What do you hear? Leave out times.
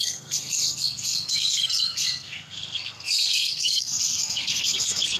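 Many small caged birds chirping and twittering at once, a dense, busy chatter of short high calls with only brief lulls.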